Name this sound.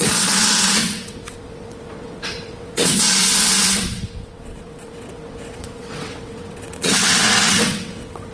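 power tool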